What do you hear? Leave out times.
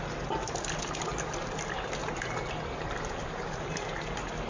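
Thick spinach purée sliding and slopping from a tipped metal pot into a pot of simmering chicken curry, with short clicks and knocks of metal over a steady hiss.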